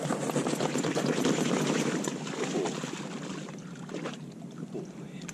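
Water splashing and dry marsh grass rustling close to the microphone, busiest in the first two or three seconds, then quieter, with a few sharp clicks near the end.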